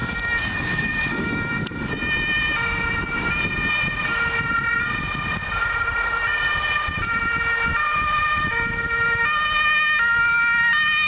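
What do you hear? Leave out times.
Two-tone sirens of several fire engines, each alternating between a high and a low note, overlapping and growing louder as they approach.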